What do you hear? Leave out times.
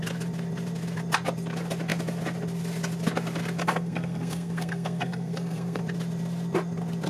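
Dishes being washed by hand in a kitchen sink: scattered clinks and knocks of plates and a metal pot over a steady low hum.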